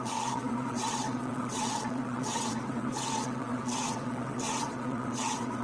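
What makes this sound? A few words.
metal lathe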